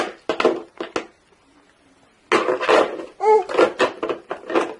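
Plastic toys clattering on a baby walker's tray, mixed with a baby's short babbling sounds. They come in quick bursts, with a pause of about a second in between.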